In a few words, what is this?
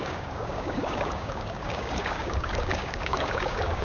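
aquarium water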